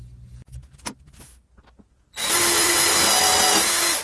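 Cordless drill fitted with a countersink bit, drilling a pilot hole and countersink into a 3/4-inch melamine board. The motor runs at a steady speed for about two seconds, starting a little past halfway, then cuts off, with a short burst just before the end. A couple of light knocks come earlier.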